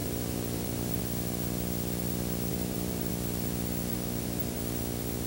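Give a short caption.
Steady electrical hum with a constant hiss, unchanging throughout: the noise floor of a silent home-movie film transfer, with no sound from the scene itself.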